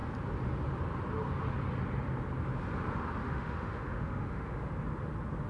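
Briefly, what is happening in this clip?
Steady outdoor noise of road traffic.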